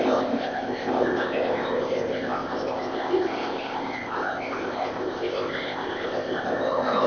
Tourists gather on the roofed open panoramic view place at the upper platform of "Palace in the Sky", the unfinished mansion from the Marcos period in the eighties, now a tourist attraction with widespread views from the top of the inactive stratovulcano Mount Sungay (or Mount Gonzales). Someone from the Tagaytay Picnic Grove is showing a big white snake. WLD 2016
Tagaytay, Cavite, Philippines